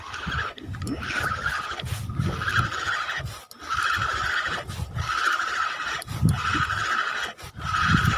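Spinning reel being cranked to reel in a hooked fish, its gears whirring in short pulses about once a second, one pulse for each turn of the handle, over a low rumbling.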